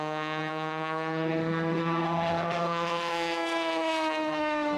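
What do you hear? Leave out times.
Pitts S-2S aerobatic biplane's six-cylinder engine and propeller droning overhead.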